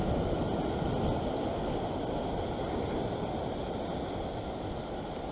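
Steady rush of seawater washing over a rock ledge, a low rumbling noise with no separate knocks or splashes.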